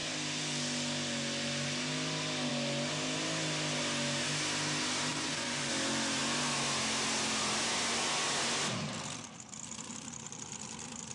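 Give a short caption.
Modified pulling tractor's supercharged engines running flat out under load as it drags the sled, the pitch wavering.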